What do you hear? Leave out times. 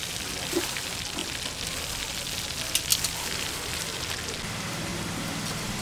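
Deep-frying oil sizzling faintly, a steady crackling hiss.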